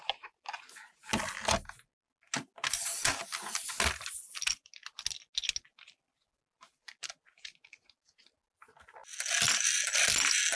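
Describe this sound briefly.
A battery-powered toy domino-laying train: a few scattered plastic clicks as it is handled.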